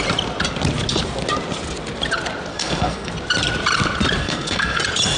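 Badminton rally: the shuttlecock is struck back and forth by rackets in sharp, irregular cracks, with short squeaks of court shoes on the floor between the hits.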